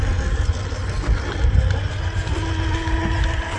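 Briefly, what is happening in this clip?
Traxxas TRX-4 K10 RC crawler's electric motor and geared drivetrain whining as it crawls slowly over rocks.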